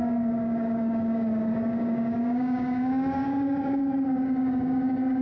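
Motors and propellers of a sub-250 g GEPRC Smart 35 HD FPV quadcopter, a steady pitched whine that drifts with the throttle and rises a little about halfway through.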